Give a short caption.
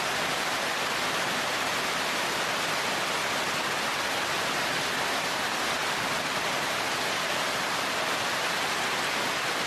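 Heavy rain falling steadily on leaves and garden plants, a constant even hiss with no distinct drops or thunder standing out.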